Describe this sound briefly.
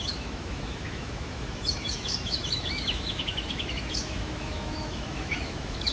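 Male Oriental magpie-robin singing: phrases of quick, varied high whistled notes, repeated again and again with short pauses between them. Under it runs a steady low background rumble.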